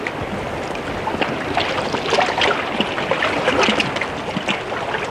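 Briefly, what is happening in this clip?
Choppy sea slapping and splashing against a small open boat, with wind noise and frequent sharp splashes.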